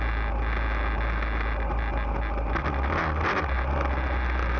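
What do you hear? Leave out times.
Junior dragster's single-cylinder engine running steadily at low speed, heard close up from on board the car.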